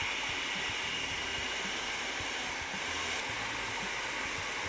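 Russell Hobbs food processor motor running steadily, its blade puréeing a chunky tomato-and-onion masala base.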